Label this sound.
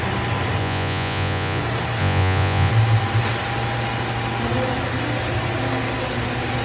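factory machinery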